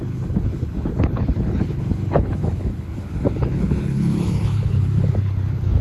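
Engine and road noise of a moving vehicle, with wind buffeting the microphone and a few sharp clicks or rattles. The engine note grows stronger about four seconds in.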